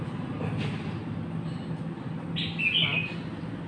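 A bird chirps once briefly about three seconds in, over a steady low hum.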